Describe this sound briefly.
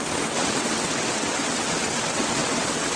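Floodwater rushing and churning through a swollen creek channel: a loud, steady rush of water.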